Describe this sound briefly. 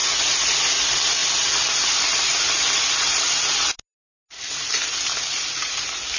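Tuna head and fillet pieces sizzling in hot oil in a frying pan, a steady high hiss.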